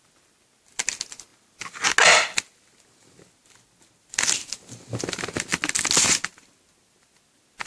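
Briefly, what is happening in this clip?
A white plastic VHS clamshell case being handled and shut: intermittent bursts of plastic crinkling and rustling with sharp clicks.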